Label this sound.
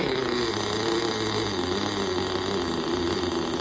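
RC car engine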